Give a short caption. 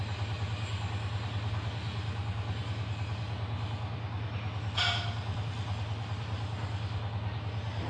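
Heavy-equipment diesel engine idling steadily.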